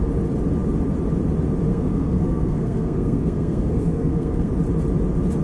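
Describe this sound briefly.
Steady cabin noise of a jet airliner in cruise, heard from inside the cabin: an even, deep rumble of engines and airflow with a faint steady hum above it.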